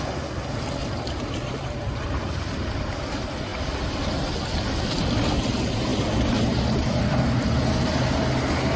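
Outboard engine of a center-console fishing boat running steadily at planing speed, with the rush of hull spray and wake. It grows louder about halfway through as the boat passes close.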